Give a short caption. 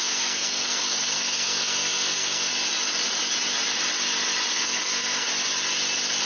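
Planishing hammer running nonstop, its upper die hammering a steel sheet against the lower die in a rapid, even buzz as the sheet is stretched into a bowl shape. It starts up right at the outset and keeps a steady pace and level.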